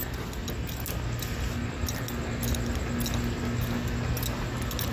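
Light ticks and clinks from a dog's chain collar and leash as the dog walks, over a steady low hum.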